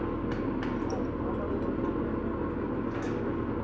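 Light knocks on steel livestock-pen railings, two in the first second and one more about three seconds in, over a steady low hum.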